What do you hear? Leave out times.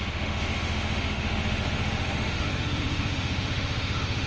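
Bandsaw sawmill running steadily as its band blade rips a kapok (randu) log fed along the carriage: a constant machine hum under a steady higher sawing whine.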